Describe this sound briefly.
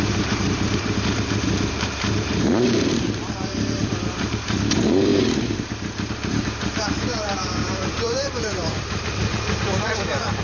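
Inline-four motorcycle engine idling steadily, freshly started.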